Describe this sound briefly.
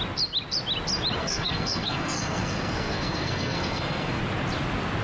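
Waterfall's steady rush of falling water.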